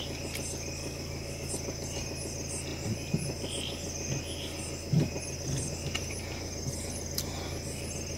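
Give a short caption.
Crickets chirping steadily, a continuous high trill, over a low steady hum.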